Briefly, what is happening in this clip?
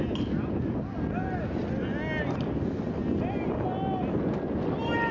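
Shouts and short calls from rugby players and sideline spectators, many brief rising-and-falling calls one after another, over a steady low rush of wind on the microphone.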